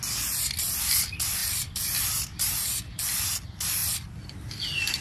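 Aerosol can of Dupli-Color vinyl and fabric paint spraying in a run of short hisses with brief breaks between them, stopping about four seconds in.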